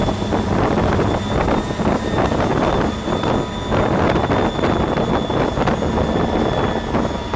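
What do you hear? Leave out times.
EMD SD40-2 diesel-electric locomotive heard from inside its cab, its turbocharged 16-cylinder two-stroke engine loading up as the train gathers speed.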